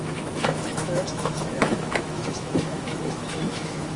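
Band gear being handled at a van: scattered knocks and clunks over a steady low hum, with faint voices.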